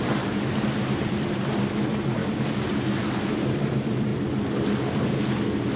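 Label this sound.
speedboat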